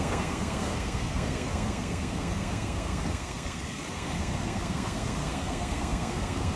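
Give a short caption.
The Rhine Falls roaring close by: a loud, steady rush of falling water that fills every pitch, swelling and dipping a little now and then.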